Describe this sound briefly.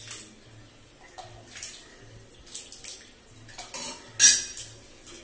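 Metal ladle scraping and clinking against a cooking pot as thick brown rice porridge is scooped and poured into a plate, with the wet slop of the porridge.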